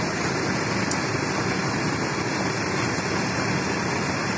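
Steady running noise of large intercity bus engines at a bus terminal as buses manoeuvre in. It cuts off suddenly near the end.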